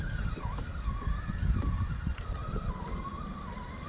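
Electric motor of a motorized kayak whining steadily, its pitch sliding down early and then wavering, under heavy wind buffeting on the microphone.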